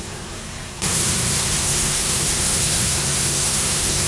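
Steady hiss with a low electrical hum from a VHS tape transfer, with no speech. A short click comes just after the start, and the hiss is quieter for about the first second before it steadies at a higher level.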